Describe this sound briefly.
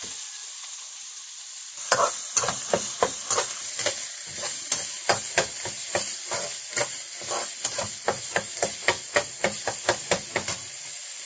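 Food frying in a hot pan, a loud sizzle that starts suddenly and slowly dies down.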